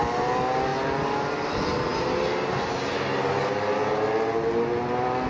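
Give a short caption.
Several Vespa scooters' two-stroke engines racing round the circuit, their overlapping notes rising and falling in pitch as the riders accelerate and back off.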